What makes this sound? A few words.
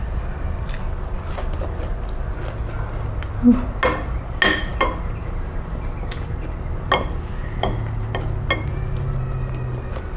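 cutlery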